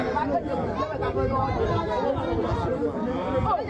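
A group of people talking over one another at once, several voices overlapping in a steady babble of chatter.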